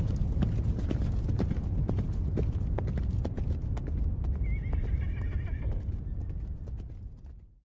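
Irregular knocks, roughly two or three a second, over a low rumble, with a short wavering high cry about four and a half seconds in; the sound fades out just before the end.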